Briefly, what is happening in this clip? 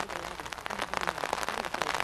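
Steady rain sound: an even hiss full of tiny crackles, with a faint voice underneath it, the masked affirmations of a subliminal track.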